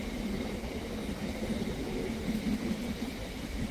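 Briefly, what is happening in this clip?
A train running past on the line.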